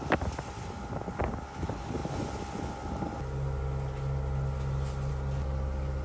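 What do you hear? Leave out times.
Yacht's inboard diesel engine running steadily while motoring.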